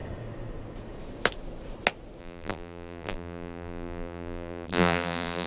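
Four sharp clicks, evenly spaced about half a second apart, over a faint low hum; then, about four and a half seconds in, rapid high-pitched birds chirping begin and keep repeating.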